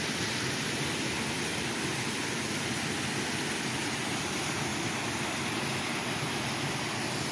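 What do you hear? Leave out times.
Creek water rushing and splashing down small cascades over layered rock ledges: a steady, unbroken rush of white water.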